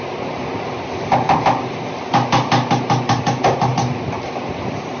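A quick series of sharp knocks, three and then a run of about ten at roughly six a second, as the shoe rack's metal rods are knocked into their plastic connectors.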